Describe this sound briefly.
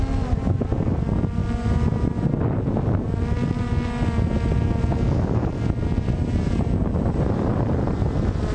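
DJI Phantom 1 quadcopter's electric motors and propellers buzzing in flight, heard from the camera on the drone, with wind rushing over the microphone.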